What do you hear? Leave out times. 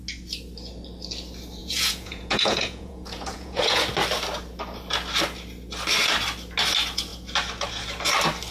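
Hard plastic Play-Doh tools being pulled out of a cardboard box insert and set down.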